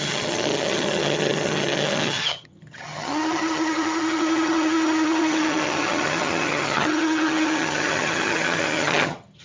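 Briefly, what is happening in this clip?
A cordless drill driving screws into birch plywood in short runs.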